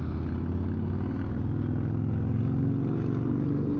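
Low engine drone of a passing motor vehicle, swelling to its loudest about three seconds in and easing off near the end.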